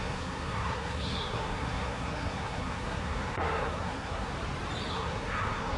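Steady low outdoor rumble with faint high chirps scattered through it, and one sharp knock about three and a half seconds in.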